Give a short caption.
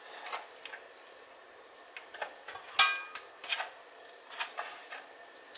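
Scattered sharp clicks and taps with a few brief rustles, from yarn, needle and plastic bag parts being handled while the bag is sewn.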